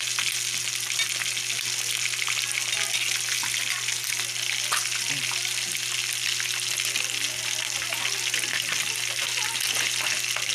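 Pork bone pieces sizzling and crackling in hot oil in a wok as they fry golden brown, with a steady hiss of many small pops and one sharper pop about four and a half seconds in. A metal spatula stirs and turns the pieces at times.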